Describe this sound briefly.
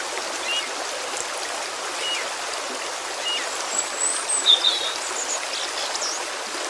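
Birds chirping now and then over a steady rushing hiss.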